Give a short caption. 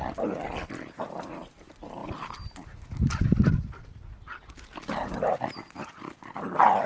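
Two dogs play-fighting.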